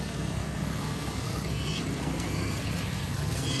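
Motorcycle street traffic running close by, a steady low engine rumble. A short rising chirp comes about halfway through.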